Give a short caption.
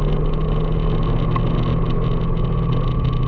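Engine of the vehicle being ridden, running steadily with its pitch rising and falling several times, over a constant rumble of road noise.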